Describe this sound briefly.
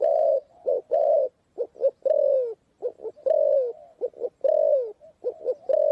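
Spotted dove giving its 'thúc gù' call.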